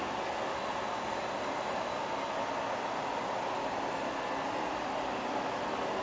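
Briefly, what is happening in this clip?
LL-306 (X500) robot vacuum cleaner running.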